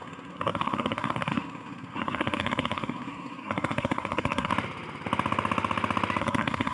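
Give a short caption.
Mahindra Yuvraj 215 NXT mini tractor's single-cylinder diesel engine chugging with a fast, even knock while it pulls a loaded trailer through soft ploughed soil.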